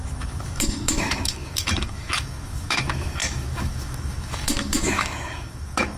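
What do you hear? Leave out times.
Click-type torque wrench and socket working wheel lug nuts.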